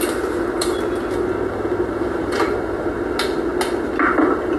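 Kitchen prep sounds: scattered light clicks and knocks of a knife, a wooden cutting board and a metal mixing bowl, with a louder knock about three and a half seconds in, over a low steady hum.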